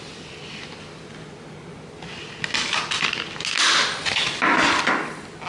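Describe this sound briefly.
Clear plastic disc trays of a multi-disc Blu-ray digipak being handled, giving sharp plastic clicks and clacks.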